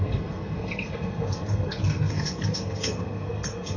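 Thin soy and oyster sauce mixture poured into a hot stainless steel wok, starting to bubble. From about a second in it crackles and pops in many small, irregular pops, over a steady low rumble.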